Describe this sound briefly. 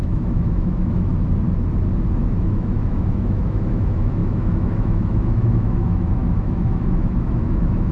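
Road and engine noise of a 2014 Honda Civic's 1.8-litre i-VTEC four-cylinder while driving, heard from inside the cabin: a steady low rumble, with a couple of faint clicks.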